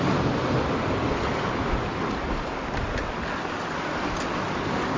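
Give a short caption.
Lake Superior waves washing and breaking against a boulder shoreline in a steady rush, with wind buffeting the microphone.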